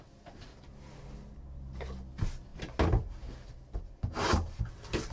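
Handling noise from trading-card boxes and packs on a tabletop: rubbing and a handful of sharp knocks, which start about halfway in.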